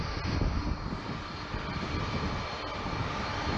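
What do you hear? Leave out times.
Airport apron noise on an open rooftop.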